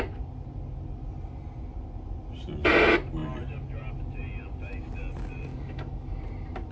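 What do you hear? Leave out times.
Steady low drone of the towboat's engines heard inside the wheelhouse.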